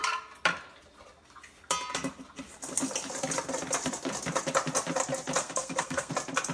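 A few clinks of dishes against a stainless steel mixing bowl, then, from about three seconds in, a fast continuous rattle: deep-fried chicken wings shaken in butter and wing sauce inside the bowl, covered with a plate, to coat them.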